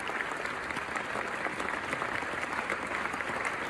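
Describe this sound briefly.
Large audience giving a standing ovation: dense, steady applause in a big hall.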